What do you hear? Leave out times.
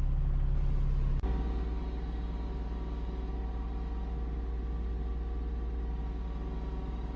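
Kubota U27-4 mini excavator's diesel engine running steadily, heard from inside the cab.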